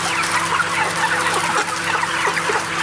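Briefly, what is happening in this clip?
A large flock of broiler chickens clucking and chirping, many short overlapping calls, over a steady machine hum.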